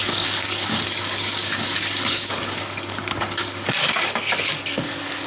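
Water running and gurgling into an aquarium sump from a refill hose, over a steady low hum from the running pumps. A few sharp knocks come about three and a half seconds in.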